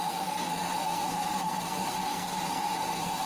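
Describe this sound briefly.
Whirlpool front-loading washing machine running an empty diagnostic test cycle: a steady hum with water running and sloshing in the drum.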